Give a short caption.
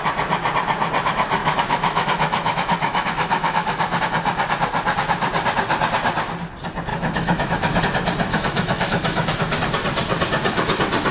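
Steam exhaust of a GWR 57xx 0-6-0 pannier tank locomotive working a goods train, beating in a fast, even rhythm.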